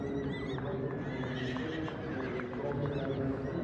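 A Shire horse whinnying with a wavering call over the steady murmur of a ringside crowd, with light clinks in between.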